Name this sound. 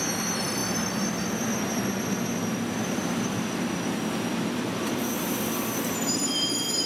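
train wheels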